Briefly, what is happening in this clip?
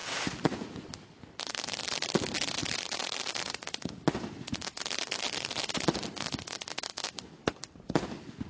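Piroff 'Skomorokh' fountain-and-shot consumer firework going off: repeated sharp bangs of shells launching and bursting, with long spells of hissing in between.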